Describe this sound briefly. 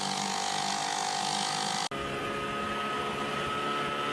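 Outboard motors running on boats, four short clips cut one after another, each with its own steady engine note; the third is the loudest.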